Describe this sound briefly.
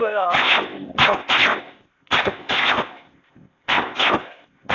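M16 rifle (5.56 mm) fired in single shots, a long irregular string of loud cracks, each with a short echo.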